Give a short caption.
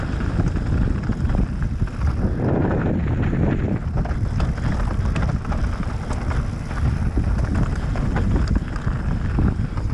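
Mountain bike descending a loose dirt and gravel trail: tyres crunching over stones and the bike rattling with many small knocks, under heavy wind rumble on the microphone.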